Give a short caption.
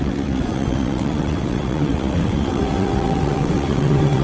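Plastic injection moulding machine running a 64-cavity clamp mould: a loud steady machinery din.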